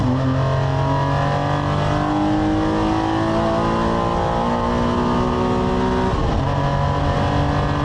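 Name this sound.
race car engine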